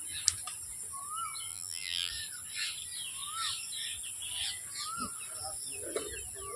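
Birds calling: one bird repeats a short rising-and-falling whistle about every second and a half, with other faint chirps around it. A steady high-pitched hiss runs underneath, and there is a single sharp tick about half a second in.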